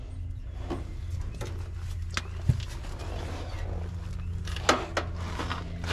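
A steady low hum throughout, with a few short clicks and rustles as a meter's wire test leads are handled.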